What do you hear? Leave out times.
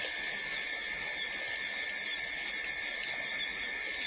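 A steady, shrill night chorus of insects, in several fixed high bands. Over it come a few brief splashes of water as elephants drink at the pond's edge.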